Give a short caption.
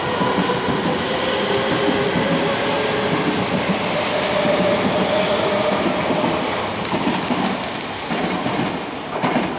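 Odakyu 1000 series electric train pulling out along a platform: the traction motor whine rises in pitch as it accelerates, over wheel and rail noise with clacking over the rail joints.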